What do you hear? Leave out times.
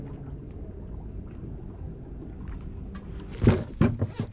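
Wind rumble and clothing rubbing against a body-worn camera.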